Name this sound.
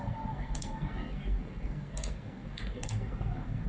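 computer mouse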